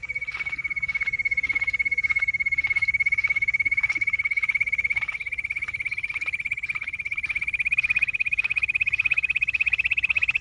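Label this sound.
trill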